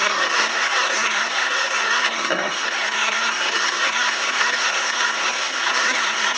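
Ghost box sweeping through radio stations, giving a steady hiss of static, with a brief pitched snatch of sound about two seconds in.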